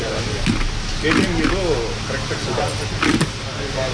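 Steady low rumble of road traffic under short snatches of indistinct voices, with a sharp click about three and a half seconds in.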